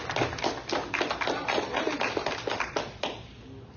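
A congregation clapping to welcome the pastors to the front, a quick run of claps that stops about three seconds in.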